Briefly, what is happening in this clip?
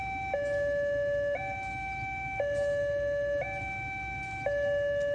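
Railway level-crossing warning siren sounding from horn loudspeakers on the crossing signal.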